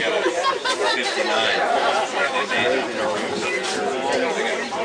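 Several people talking at once: indistinct background chatter.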